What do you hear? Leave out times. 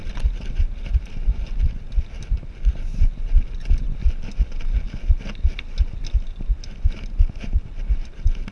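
Cannondale Trail 7 hardtail mountain bike ridden over a rough dirt and gravel trail: the bike rattles and knocks over the bumps, with tyre noise on the ground and wind buffeting the microphone throughout.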